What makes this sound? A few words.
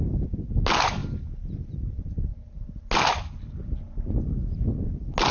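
pistol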